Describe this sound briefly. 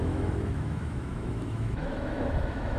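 Road traffic noise: a steady rumble of vehicles and wind.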